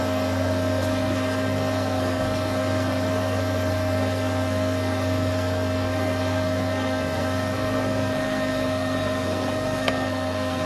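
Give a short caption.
TIG welder's arc running on an exhaust manifold: a steady electrical hum and buzz.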